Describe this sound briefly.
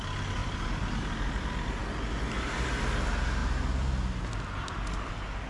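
Street traffic: cars passing on a cobbled road, under a steady low rumble.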